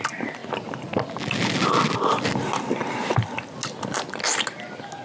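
Close-up eating sounds: a person biting and chewing crunchy food, with scattered sharp crunches and mouth clicks, the loudest crunch about four seconds in.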